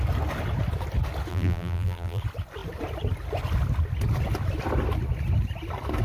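Gusty wind rumbling on the microphone, with small waves lapping against the shore rocks.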